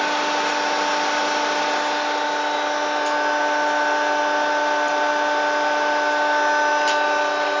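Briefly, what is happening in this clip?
Hydraulic press running.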